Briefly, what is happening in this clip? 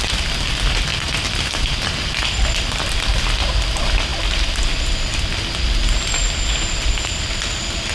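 Acorns dropping from oak trees onto the leaf-covered forest floor: many scattered small ticks and taps that sound like rain.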